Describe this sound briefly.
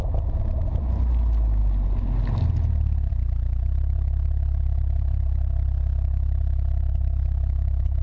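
BMW F12 640i's turbocharged straight-six running through an M Performance exhaust, heard close to the tailpipe while driving at low speed.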